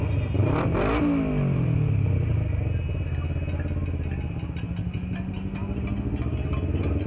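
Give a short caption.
Sport motorcycle engine ridden slowly in traffic.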